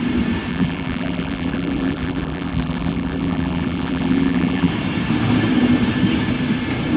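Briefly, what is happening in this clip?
Railjet passenger coaches rolling slowly past on the rails, a steady rumble of wheels that grows louder.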